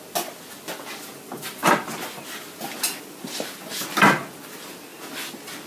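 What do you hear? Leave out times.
Painted wooden bunk bed frame knocking and bumping as the top bunk is lifted and lowered onto the bottom bunk's dowels: a series of irregular wooden clunks.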